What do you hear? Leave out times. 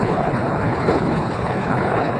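CAF NE-92 metro train in an underground station.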